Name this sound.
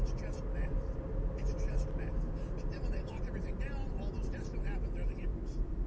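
car interior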